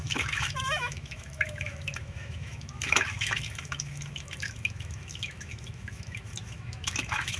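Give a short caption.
Water dripping and splashing in short, irregular spatters as a newborn baby monkey is washed by hand with a wet sponge, over a steady low hum.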